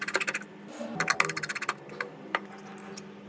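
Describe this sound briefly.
Irregular small clicks, taps and scrapes of repair tools and iPhone XR parts being handled on a bench, in loose clusters, over a steady low hum.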